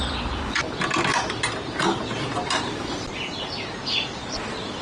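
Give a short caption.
Light, scattered metallic clicks and taps of hand-handled engine parts.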